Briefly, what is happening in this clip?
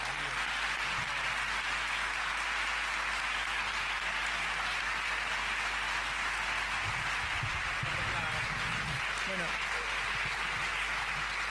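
Audience applauding steadily, with a few faint voices beneath the clapping.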